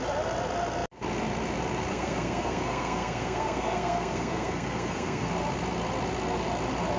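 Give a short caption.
Fiat tractor's diesel engine running steadily under load, driving a wheat thresher as wheat is fed into its drum.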